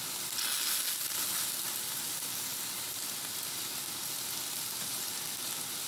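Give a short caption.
Steady crackling hiss, sizzle-like.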